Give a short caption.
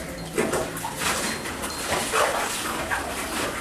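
People clambering over loose rock and fallen timbers.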